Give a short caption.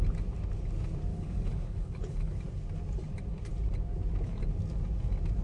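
Car driving slowly over a rough dirt road, heard from inside the cabin: a steady low rumble of tyres, suspension and engine, with scattered light clicks.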